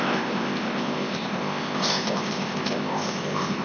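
Steady background noise with a low steady hum and no talk, broken by a few faint ticks about two seconds in.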